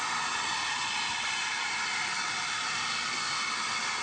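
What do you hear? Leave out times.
GWR Manor class steam locomotive 'Foxcote Manor' blowing off steam at its safety valves while standing: a loud, steady hiss with faint whistling tones running through it and no chuffing rhythm, the sign of a boiler at full working pressure.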